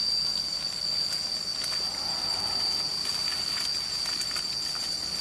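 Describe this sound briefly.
Insects keep up a steady, high-pitched drone, with faint rustling and scattered small clicks.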